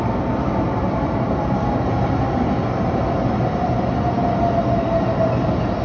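Nishi-Kyushu Shinkansen Kamome (N700S) heard from inside the passenger cabin as it slows into a station: a steady rumble and hiss of running noise with a faint whine that slowly falls in pitch as the train brakes.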